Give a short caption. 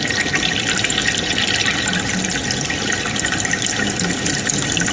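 Water in an aquarium trickling and bubbling steadily, with a fine continuous crackle.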